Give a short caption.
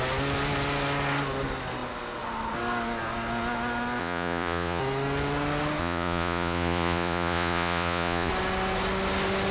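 125cc two-stroke kart engine at racing speed, heard from on board the kart.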